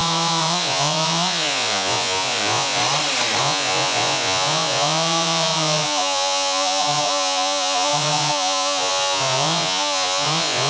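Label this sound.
chainsaw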